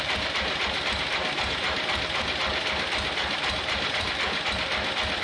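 Sawmill machinery running steadily, a fast low throbbing clatter under dense mechanical noise, with a faint steady whine above it.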